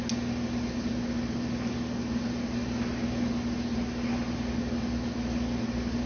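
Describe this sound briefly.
Steady machine hum, a constant low tone with a lower drone beneath it.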